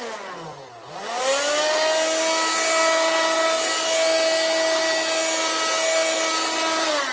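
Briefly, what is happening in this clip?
Cordless rechargeable vacuum cleaner's motor running with a steady high whine as it is tried on a puddle of spilled water.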